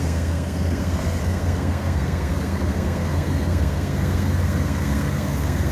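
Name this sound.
hovercraft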